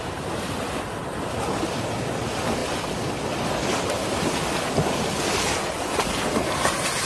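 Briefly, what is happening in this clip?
Muddy floodwater rushing and splashing as a group of elephants wades through it, with wind buffeting the microphone; the water noise grows louder.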